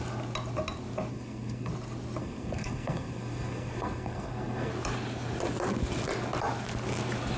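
Small clicks and light knocks of metal camera-rig parts being handled as an SSD enclosure is twisted onto a ball-head mount, with a few louder knocks about five and a half seconds in. A faint steady hum runs underneath.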